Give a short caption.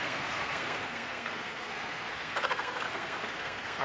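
Steady, even rain-like hiss.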